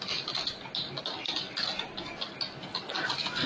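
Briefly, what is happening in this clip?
Typing on a computer keyboard: a quick, irregular run of faint key clicks.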